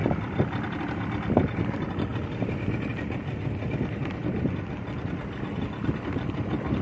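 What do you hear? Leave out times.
Speedboat outboard motor running at low speed as the boat moves off, a steady drone.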